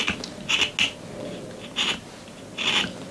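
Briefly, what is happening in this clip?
Craft knife shaving the wood of a Holbein soft white pencil by hand.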